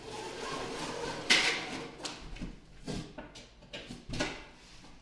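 Handling noise at a PVC window frame: a brief rustling rush about one and a half seconds in, then several irregular knocks and clacks.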